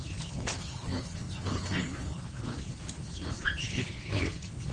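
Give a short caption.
Short animal grunts and high squeaks among many small clicks and rustles of lotus pods and leaves being handled.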